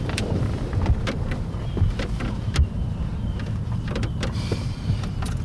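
A steady low rumble inside a vehicle cab, with a few soft knocks and rustles as a man shifts and reaches about in the driver's seat; the loudest knock comes about two and a half seconds in.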